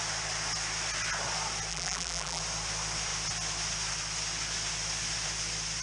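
High-pressure drain jetter at work: the jetting unit's engine runs steadily under a loud, constant hiss of water from the jet hose in the drain, with water flowing through the manhole.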